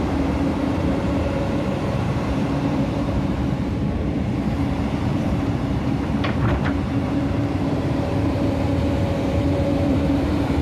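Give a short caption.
Caterpillar 320DL tracked excavator's diesel engine running steadily at idle, a constant rumble with a steady whine over it.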